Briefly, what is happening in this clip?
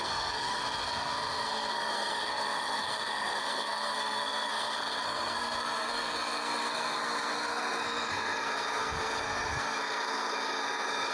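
Motors of a radio-controlled scale construction machine running steadily. The pitch dips and rises again a few times as it slows and speeds up, with a few low bumps underneath.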